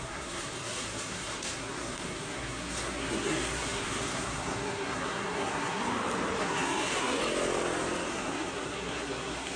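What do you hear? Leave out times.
Street traffic: a steady hum of passing vehicles.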